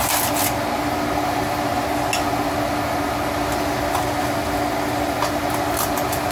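Steady mechanical hum throughout, with a few light clicks and scrapes of a spatula against a foil-lined baking tray as the cauliflower steaks are lifted: a cluster at the start, one about two seconds in, and several near the end.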